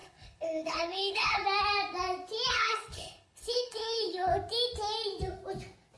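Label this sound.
child singing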